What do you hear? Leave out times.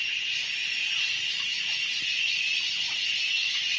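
Evening insect chorus.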